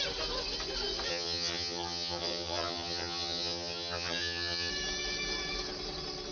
cologne, am domhof, vor museum ludwig, puppenspieler
älterer puppenspieler mit kinderunterstützung vor dem museum ludwig, sonntag nachmittags
soundmap nrw: social ambiences, art places and topographic field recordings
24 September 2008